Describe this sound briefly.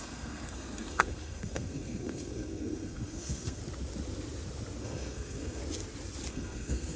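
Rustling and brushing in long grass as dogs sniff around in it.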